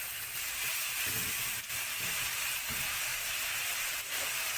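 Sliced onions and tomatoes with spices sizzling steadily in a frying pan, stirred with a spatula at first, with two light knocks about two and four seconds in.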